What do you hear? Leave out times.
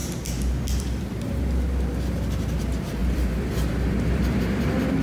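Pencil lead scratching on paper in a series of short, quick strokes as strands of hair are drawn in.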